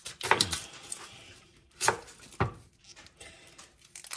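Kitchen knife cutting the ends off an onion on a paper-towel-covered cutting board: a few sharp chops against the board, one about half a second in and two close together around two seconds in, with lighter taps between.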